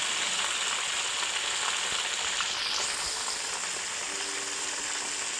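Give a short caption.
Breaded chicken pieces deep-frying in hot oil in an electric skillet.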